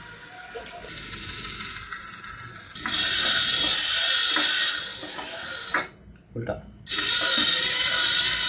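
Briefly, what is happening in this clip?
Small geared DC motors and plastic rack-and-pinion gears of a homemade cooking machine running, a clicking gear rattle over a steady hiss.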